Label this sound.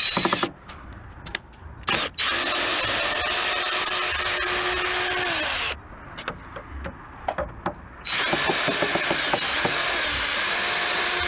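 drill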